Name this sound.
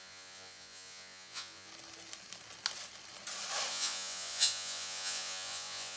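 sizzling pan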